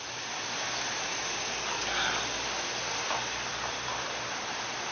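Steady background hiss of ambient noise with a faint low hum, and a few faint, brief distant sounds around the middle.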